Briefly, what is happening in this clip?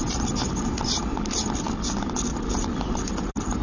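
Great tit nestlings begging.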